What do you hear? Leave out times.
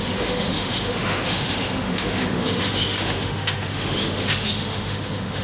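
Small birds chirping over a steady low hum, starting after a moment of silence.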